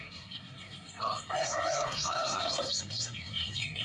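Gray francolins calling: a loud, harsh call starts a little over a second in and lasts about two seconds, over a quick run of short high chirps, about five a second, that goes on to the end.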